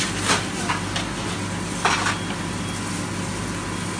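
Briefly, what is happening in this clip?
Steady electrical hum of commercial kitchen equipment, with a few brief crinkles and taps as gloved hands handle sandwich paper.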